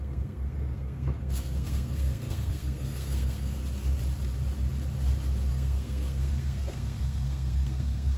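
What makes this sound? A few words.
frying pan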